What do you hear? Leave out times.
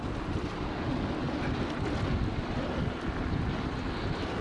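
Wind buffeting the microphone, with road rush from an electric scooter riding fast on asphalt.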